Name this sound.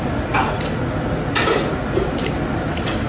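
chewing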